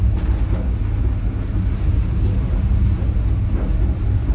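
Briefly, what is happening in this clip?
Passenger train running at speed behind a MÁV V63 electric locomotive, heard from aboard: a steady low rumble with scattered sharp clicks from the wheels on the track.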